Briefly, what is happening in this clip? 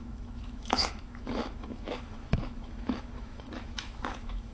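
Close-up chewing and crunching of raw vegetables and leafy greens, with many crisp bites and wet mouth sounds.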